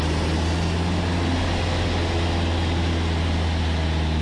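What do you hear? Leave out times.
Cessna A152 Aerobat's Lycoming O-235 four-cylinder engine and propeller droning steadily, heard inside the cabin over a hiss of airflow. The pitch of the drone shifts a little up and down as power and airspeed change through the aerobatic rolls.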